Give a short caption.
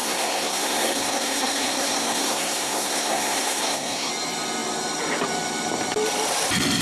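Bandsaw running and cutting through a thick hardwood block.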